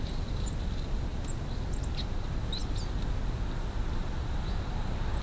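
Small birds giving short, high, thin chirps every second or so over a faint, steady low background rumble.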